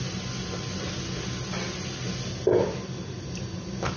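Bitter gourd sizzling in a frying pan over a gas burner, under a steady low hum. Nearly two and a half seconds in, the pan's lid is set down on it with a loud clunk, and a light click follows near the end.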